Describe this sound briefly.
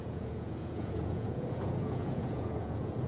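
Cabin sound of a 2021 New Flyer XDE40 Xcelsior hybrid bus driving.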